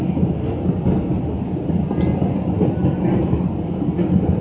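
Steady low rumble of a jet airliner in flight, the engine and airflow noise heard from inside the passenger cabin.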